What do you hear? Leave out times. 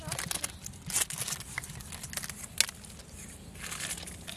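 Indistinct talking.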